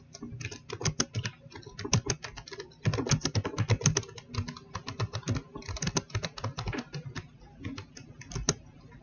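Typing on a computer keyboard: quick, irregular keystrokes in short runs, thinning out near the end.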